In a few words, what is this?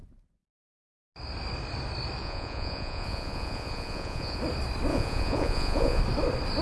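owl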